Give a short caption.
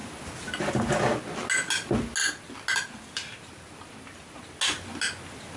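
Metal spoon scraping and clicking against a bowl as food is scooped.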